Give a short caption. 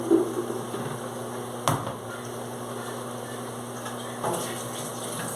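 Dishes being washed in a kitchen sink: tap water running, with several clinks and knocks of dishes against the sink.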